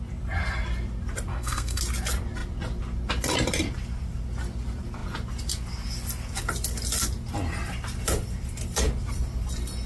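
Knife cutting and scraping tape and insulation off a scrap electric motor's copper windings: scattered scrapes and metal clinks, the loudest about three and a half seconds in and two more sharp clinks near the end, over a steady low hum.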